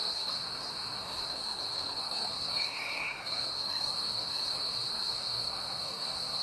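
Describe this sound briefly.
Night chorus of frogs.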